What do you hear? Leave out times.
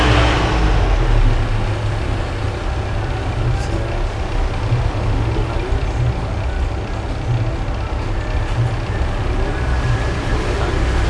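Steady low rumble of background noise.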